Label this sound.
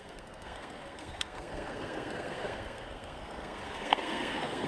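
sea water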